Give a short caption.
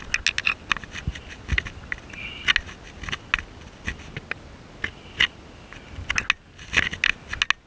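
Irregular sharp scratches and clicks close to the microphone, coming in clusters with short quiet gaps between them.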